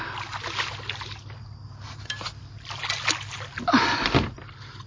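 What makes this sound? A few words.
fish splashing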